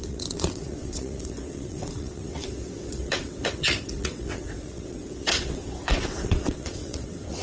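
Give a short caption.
Plastic action figures, stands and small weapon accessories being handled: scattered light clicks and taps.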